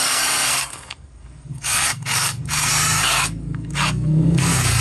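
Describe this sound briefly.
Hart 20V brushed cordless drill/driver run by trigger in short bursts.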